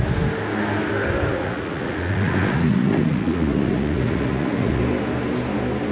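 A motor vehicle engine running and changing pitch, with short high falling chirps repeating about once a second.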